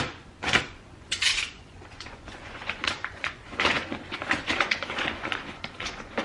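A rolled-up white packet being unrolled and pulled open by hand: crinkling and rustling, with three sharp crackles in the first second and a half, then a run of smaller crackles.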